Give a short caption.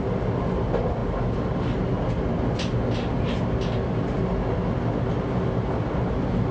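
Z50000 electric multiple unit running at about 110 km/h, heard from the driver's cab: a steady rumble of wheels on rail with scattered sharp clicks.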